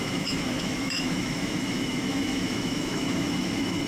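Steady drone of kitchen equipment, with two light metallic clinks in the first second or so from a ladle against the wok or a bowl.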